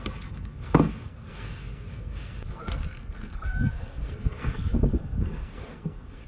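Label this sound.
bird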